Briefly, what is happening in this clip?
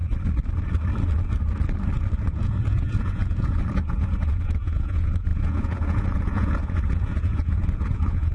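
Mercedes-Benz Viano van driving along a rough dirt track, heard from inside the cab: a steady, deep rumble of engine and wheels over the ground.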